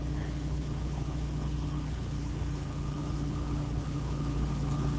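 ATV engine running at a steady speed while the machine is ridden across wet grass, a constant drone with tyre and wind noise underneath.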